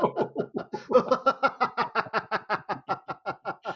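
Two men laughing heartily together in a quick, unbroken run of ha-ha pulses, about seven a second. It is deliberate laughter-yoga laughter, laughing for no reason into a pretend 'giggle phone', heard over a video call.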